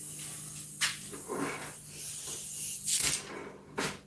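An air hose being connected to an airbrush: small handling knocks, then one sharp click of the fitting about three seconds in, over a low steady hum.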